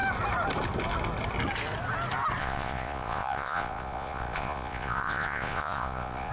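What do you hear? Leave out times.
A flock of geese honking: many short calls overlapping one another without a break.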